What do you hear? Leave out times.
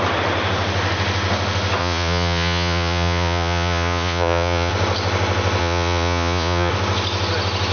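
Resistance seam welder welding a thin stainless steel tank seam: a steady low electrical buzz from the welding current as the copper wheel electrode rolls along the seam, with a couple of brief clicks.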